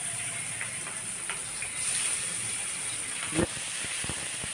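Sliced onions sizzling steadily in hot oil in a kadai, just after going into the pan. About three and a half seconds in, the spatula stirring them clicks and scrapes against the pan a few times.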